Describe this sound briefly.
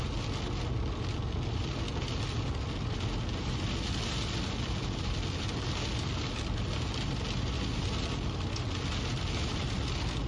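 Steady low rumble of a car, with a fainter hiss and light patter of rain over it.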